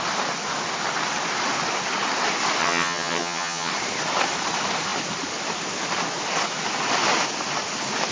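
Skis sliding over packed snow: a steady scraping hiss with a few brief swells.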